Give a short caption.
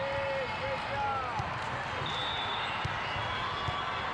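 Hall ambience during indoor volleyball play: a steady din of many voices and calls, with volleyballs bouncing and being hit.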